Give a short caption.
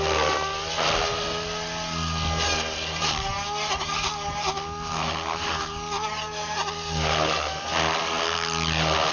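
SAB Goblin radio-controlled helicopter flying 3D aerobatics: a continuous whine from its rotor head and drive that keeps swinging up and down in pitch through the manoeuvres, with whooshing blade noise.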